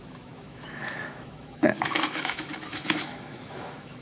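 Light clicks and rustling from handling plastic test-lead hook clips and wires on a bench, in a short cluster about two seconds in.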